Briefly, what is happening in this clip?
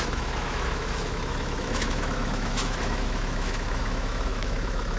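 Ford Focus Mk2 1.8 TDCi four-cylinder diesel idling steadily, just after a hard cold start in sub-zero cold following a week without running. A few light clicks can be heard over it.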